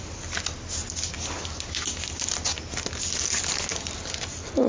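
Paper and plastic packaging crinkling and rustling in a series of small crackles as a white document packet is handled and pulled open. Near the end, a brief vocal sound from a person.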